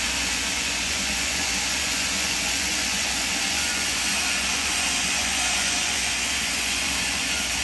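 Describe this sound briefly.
Sawmill vertical band saw running and ripping a thick timber plank lengthwise: a steady, unbroken hiss of the blade in the wood over a low motor hum.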